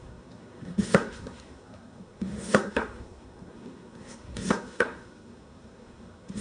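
Kitchen knife slicing through a peeled root vegetable, knocking on the cutting board with each cut. There is a knock about every one and a half seconds, several of them in quick pairs.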